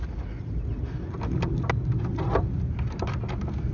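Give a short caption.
Hand wire crimper and wires being handled while a crimp connector is fitted: a few sharp clicks.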